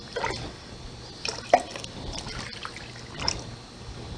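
Home-canned chicken broth poured from a glass quart jar into a slow cooker. It is heard as a few quiet, scattered drips and splashes rather than a steady stream.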